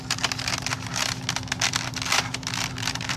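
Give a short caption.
Thin clear plastic packaging and cardboard crinkling and crackling as a toy accessory tray is worked loose from its box insert by hand, with irregular sharp clicks and snaps.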